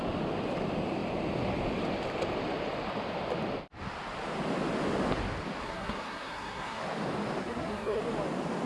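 Surf breaking and washing up a sandy beach, with wind buffeting the microphone. The sound drops out for an instant about four seconds in.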